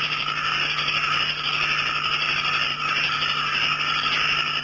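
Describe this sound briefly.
Dense, steady night chorus of small frogs and crickets calling together without a break.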